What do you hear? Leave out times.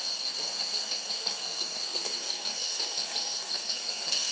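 Forest insects chirping: a steady, finely pulsing high trill over a soft hiss.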